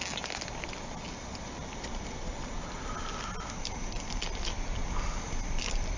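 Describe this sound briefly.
Plastic bacon packet being peeled open and handled: scattered crinkling and crackling.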